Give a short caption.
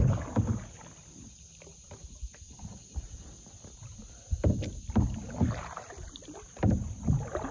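Canoe paddle strokes pulling and splashing in the river, coming in several short bursts.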